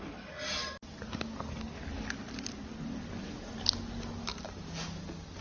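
A person biting into and chewing a chicken-stuffed crepe, with its paper wrapper rustling about half a second in and a few sharp clicks along the way, the strongest about three and a half seconds in.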